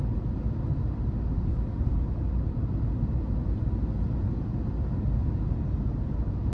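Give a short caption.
Car driving at a steady speed: even, low road and engine rumble.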